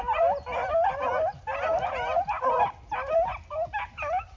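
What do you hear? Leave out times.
A pack of beagles baying together as they run a rabbit's scent trail, many voices overlapping.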